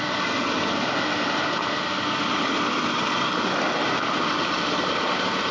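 Subaru Forester XT driving slowly through mud: a steady noise of engine and tyres.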